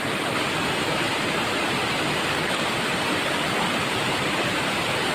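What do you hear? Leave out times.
River water rushing over rocks: a steady, even rush.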